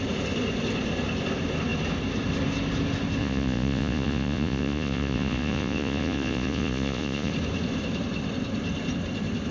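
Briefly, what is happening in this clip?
Fendt 8370P combine harvester running steadily while harvesting: a constant drone with a steady high whine over it.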